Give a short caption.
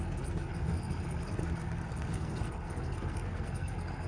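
Off-road jeep engine running steadily at low revs, the engine note shifting a little in pitch as it goes.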